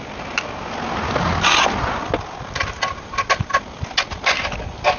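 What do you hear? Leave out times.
Tools and small hardware being handled while fitting PVC drain pipe: a few short scrapes and a scatter of clicks and rattles.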